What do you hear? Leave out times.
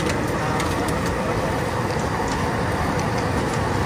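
Steady low rumble and hum of an open-air night market, with faint scattered clicks and no clear voices.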